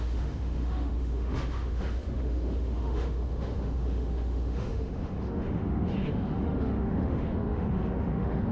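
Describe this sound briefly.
Vintage Malaxa diesel railcar under way, heard from inside the car.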